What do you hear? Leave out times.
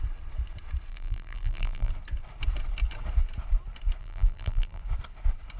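Mountain bike clattering over rough ground: a rapid, irregular run of sharp clicks and knocks over a low, uneven rumble.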